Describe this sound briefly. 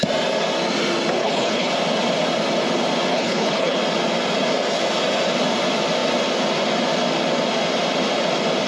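Handheld gas torch burning with a steady hissing flame as it heats the exhaust downpipe to loosen a seized fitting.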